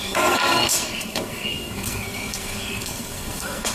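Metal slotted skimmer working in a cauldron of boiling beef tongues, skimming off the foam: a brief scraping splash about half a second in, then a few sharp taps of the skimmer on the rim.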